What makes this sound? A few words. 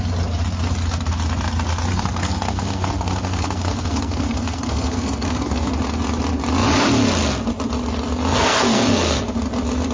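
car engine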